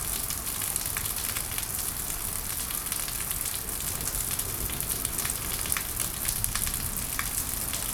Eastside, Milwaukee, WI, USA - thunderstorm, WLD 2015